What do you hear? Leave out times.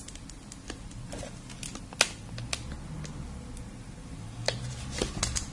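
Plastic pry tool clicking and scraping against a cardboard box as it slits the box's seal.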